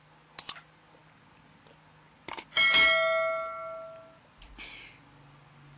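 A drinking glass clinked in a toast about three seconds in, ringing clearly for about a second and a half before fading, with a couple of light taps before it.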